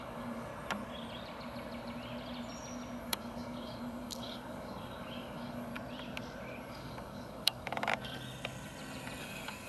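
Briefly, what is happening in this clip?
Distant CSX GE ES44AH diesel locomotive running with a steady low hum, with faint bird chirps and scattered clicks.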